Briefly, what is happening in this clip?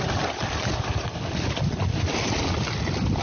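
Blue woven polyethylene tarp rustling and crinkling as it is handled, gathered and folded by hand.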